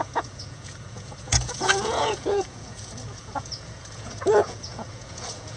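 Backyard chickens clucking, a few short calls spread out over several seconds, with one dull thump about one and a half seconds in.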